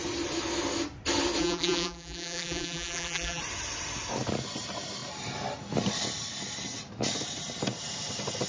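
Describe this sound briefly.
Air-fed blast gun in a sandblasting cabinet hissing steadily as it blasts rust off a brake drum.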